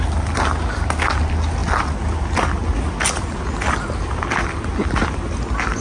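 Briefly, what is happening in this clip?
Footsteps on a park path at a steady walking pace, a short scuff or crunch with each step, over a steady low rumble.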